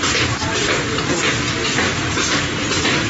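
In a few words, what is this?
clicking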